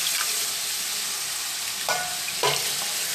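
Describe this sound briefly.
Pumpkin cooking in mustard paste, sizzling with a steady hiss in a metal kadai.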